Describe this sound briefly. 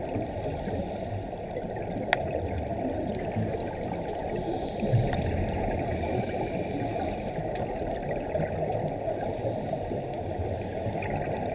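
Muffled underwater noise picked up through a GoPro Hero4 Black's waterproof housing on a scuba dive.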